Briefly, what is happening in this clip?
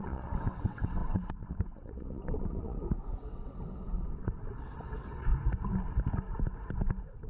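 Underwater sound of scuba diving heard through a camera housing: regulator breathing, with a hiss on each inhale that comes and goes several times, and the low rumble of exhaled bubbles and water moving past the housing.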